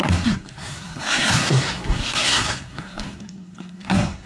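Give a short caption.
Cardboard box being opened and handled on a wooden workbench: a series of knocks and thunks as the box and its flaps are moved.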